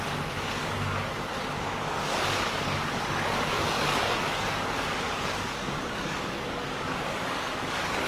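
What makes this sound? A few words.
boat wake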